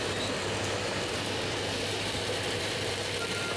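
Steady sizzle of strawberries cooking with butter and sugar in a pan on the heat, over a faint low hum.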